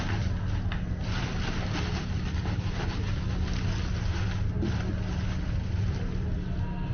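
Clear plastic bag crinkling and rustling as it is handled, with irregular crackles, over a steady low hum.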